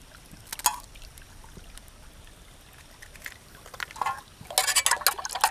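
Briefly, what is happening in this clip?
Metal spoon beating raw eggs in a small metal camping pot.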